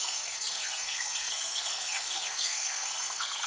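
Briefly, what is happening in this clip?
Outdoor nature ambience.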